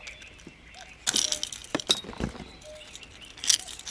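Metallic clinks and rattles of a fishing lure and its hooks being worked out of a deep-hooked pike's mouth, in three or four short bursts.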